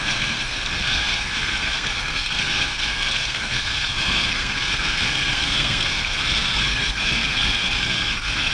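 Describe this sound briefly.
Motorcycle riding on a wet road: a steady rush of wind, engine and tyres on wet asphalt.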